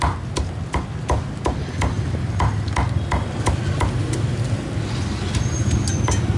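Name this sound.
cleaver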